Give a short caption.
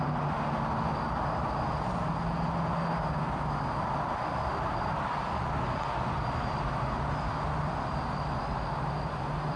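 Outdoor night ambience: a steady high insect trill, as of crickets, over a louder low mechanical hum that wavers slightly.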